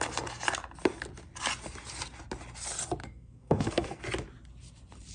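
Handling noises from unpacking: the cardboard box tray and its contents being moved and lifted away, a string of rustles, scrapes and light knocks, with a louder cluster about three and a half seconds in.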